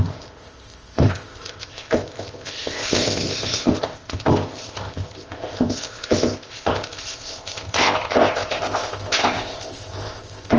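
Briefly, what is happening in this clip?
Romex 14-3 house cable with ground being drawn by hand past the side blade of a prototype solid-wire stripper, slitting its plastic outer sheath. The sound is a series of scraping, rustling pulls broken by many clicks and clinks from handling the cable against the metal stripper.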